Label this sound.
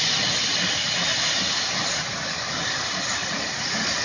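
steam locomotive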